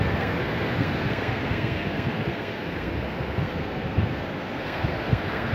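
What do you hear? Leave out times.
A dog digging in loose soil, its forepaws scraping and flinging dirt in a steady rushing scratch. Wind buffets the microphone with an uneven low rumble.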